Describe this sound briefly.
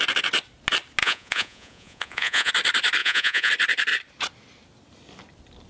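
Abrading stone ground in quick, short rasping strokes along the edge of a cherty mudstone biface, in two spells with a few light clicks between. This is platform grinding to strengthen the edge before striking off a large flake, heavier than usual because the rock is so unforgiving.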